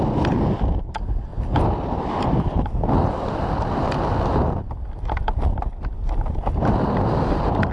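Wind buffeting a helmet-mounted camera's microphone while the skydiver descends under an open parachute canopy. The rumble swells and eases every second or two, with scattered small clicks and rustles.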